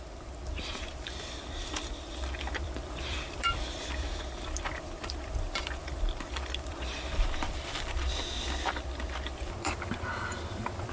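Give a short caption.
Food frying in a pan under a glass lid, a steady sizzle with scattered pops.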